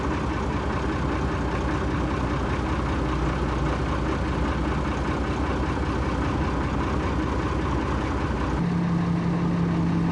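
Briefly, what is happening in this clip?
A truck-mounted mobile crane's engine running steadily while it hoists a heavy engine column.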